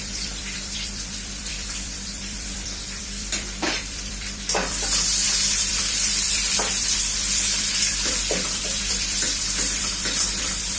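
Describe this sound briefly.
Chicken pieces and onion sizzling as they brown in a frying pan on a gas hob.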